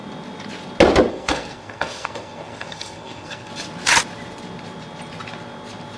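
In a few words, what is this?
ball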